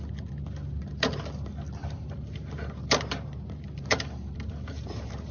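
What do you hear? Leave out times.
Scattered sharp clicks and snaps of hands and a hand tool working on a truck's plastic wiring harness, over a steady low hum.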